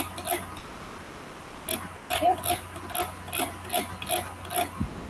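A run of short, sharp clicks, about two to three a second, from working the computer to scroll through the slides. The clicks pause for about a second and a half near the start, then carry on steadily. A faint steady mains hum sits underneath.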